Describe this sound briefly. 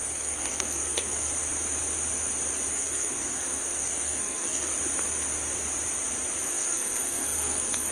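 Steady high-pitched drone of an insect chorus.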